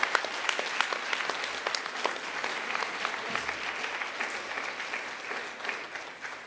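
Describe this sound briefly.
Audience applauding, starting right away.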